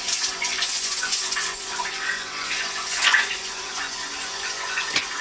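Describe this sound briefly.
Water running and splashing as a face is washed by hand, with irregular splashes over a steady flow.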